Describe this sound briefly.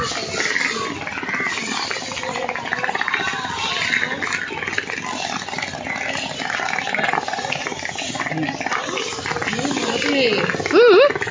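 Voices and chatter of people walking along a park path.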